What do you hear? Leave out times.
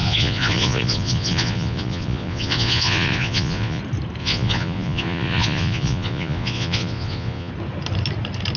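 Wet lake plants being pulled and handled in shallow water: irregular small splashes, drips and rustles of wet stems, over a steady low rumble.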